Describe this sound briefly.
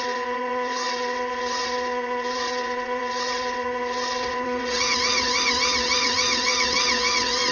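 WPL B-36 Ural RC truck's electric motor and gearbox turning the driveshafts with the truck standing in place on the bench. It starts with a few short throttle blips.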